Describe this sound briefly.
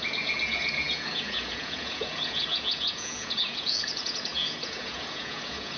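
Songbirds singing over the steady rush of a stream cascading over rocks.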